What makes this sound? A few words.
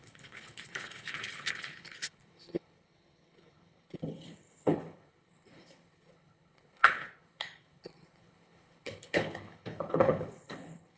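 pouring nuts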